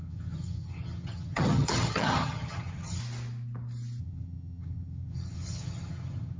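A thin luan plywood panel set down flat on a work table: a quick cluster of thumps and clatter about two seconds in, over a steady low hum.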